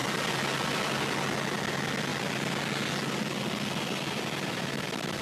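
Helicopter running, heard from inside the cabin: a loud, steady rush of engine and rotor noise with a steady low hum underneath.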